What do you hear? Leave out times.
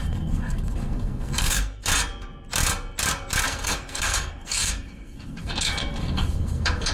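Exhaust spring hangers being unhooked from a C5 Corvette's midpipe: irregular metallic clicks, clanks and scrapes of the springs and tools against the exhaust.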